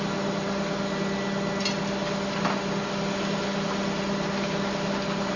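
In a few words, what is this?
concrete mixer truck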